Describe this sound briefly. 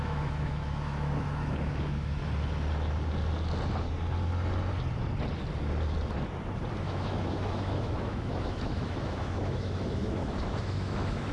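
Motorcycle engine running at a steady cruise, with wind rushing over the microphone.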